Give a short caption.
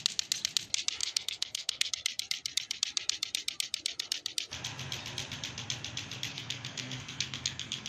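Lato-lato clacker toy: two plastic balls on a string knocking together in a fast, steady clacking rhythm.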